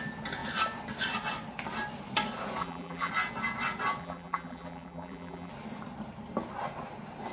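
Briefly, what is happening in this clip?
Wooden spoon stirring a thick chicken stew in an aluminium pot, scraping and knocking against the pot.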